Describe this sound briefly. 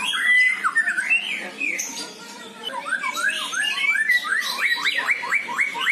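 Chorus of many caged songbirds singing at once at a kicau bird-singing contest: dense, overlapping whistles, chirps and sharp calls.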